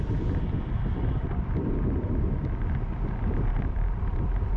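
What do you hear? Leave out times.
Heavy wind noise on the microphone of a camera travelling at racing speed with a bicycle: a loud, steady rush with scattered clicks and rattles.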